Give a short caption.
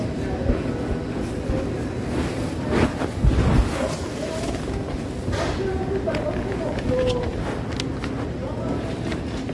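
Supermarket ambience: scattered, indistinct voices of shoppers over a steady low rumble.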